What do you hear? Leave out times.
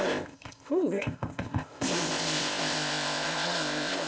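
Hand-held 200-watt immersion (stick) blender churning soap batter. It runs in a few short bursts, its pitch swooping up and down.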